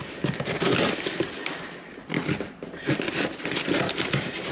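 A knife slitting packing tape on a small cardboard box, and the box being worked open: short, irregular scrapes, rustles and crinkles of tape and cardboard.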